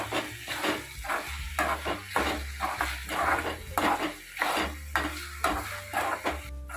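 Metal spoon scraping and stirring onions and tomatoes in a metal kadai, about two strokes a second, with the sizzle of the mixture sautéing in oil beneath.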